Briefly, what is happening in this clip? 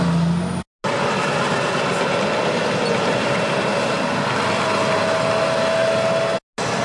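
A column of M1 Abrams tanks driving past, their gas-turbine engines running and their steel tracks clattering in a fast, continuous rattle, with a few wavering squeals.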